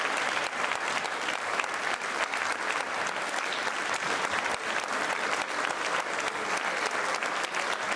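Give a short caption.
Crowd applauding steadily: a long, dense run of clapping that keeps an even level throughout, with the people on stage clapping along.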